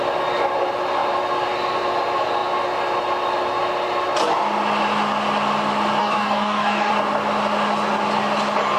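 TARNOW engine lathe's geared headstock running with the chuck spinning. About four seconds in there is a sharp click, and the gear noise gives way to a steadier hum as the spindle stands still.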